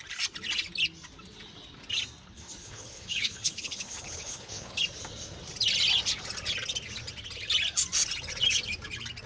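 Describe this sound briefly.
A flock of budgerigars chattering.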